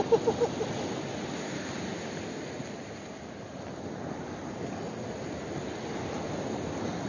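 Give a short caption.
Surf washing onto a sand beach with wind on the microphone, a steady rush that slowly swells and eases.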